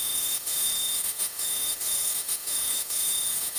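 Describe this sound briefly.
End mill in a milling machine cutting an aluminium block on a rotary table: a steady high-pitched cutting noise with a rapid run of ticks as chips fly off.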